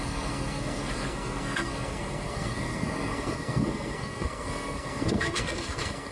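Tractor engine idling steadily, with a sharp metallic click and a couple of knocks as the loader wagon's knives are handled in the knife bank.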